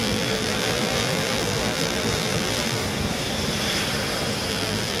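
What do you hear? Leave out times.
Jet engines running on an aircraft carrier's flight deck: a steady high whine over a continuous rushing roar.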